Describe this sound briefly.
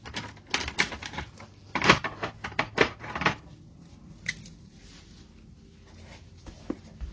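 Trading card packs and cards being handled: wrappers crinkling and tearing, with small clicks and taps. The sounds come in clusters with quieter gaps between them.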